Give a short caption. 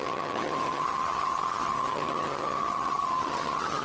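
Steady rushing storm noise with a wavering, whistling tone running through it, like wind and rain.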